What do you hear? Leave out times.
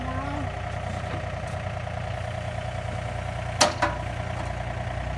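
Yanmar mini excavator's diesel engine running steadily, holding a steel post up in its bucket.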